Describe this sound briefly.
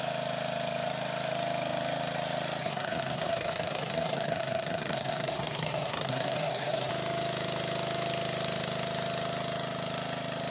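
Petrol Honda GX engine of a Meccanica Benassi BL-105 walk-behind tractor running steadily as it pulls a furrowing plough through the soil.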